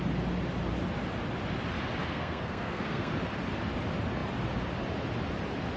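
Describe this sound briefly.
Steady rushing noise of a large wildfire burning through conifer trees, mixed with wind.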